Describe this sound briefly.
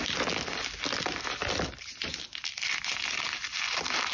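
A crisp, dry material being crushed and crumbled, crackling and crunching in dense bursts with a few short pauses between them.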